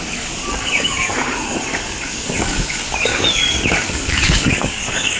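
Footsteps crunching on a gravelly dirt path, about two steps a second, with birds chirping and one short falling whistle a little past the middle, over a steady high hiss of insects.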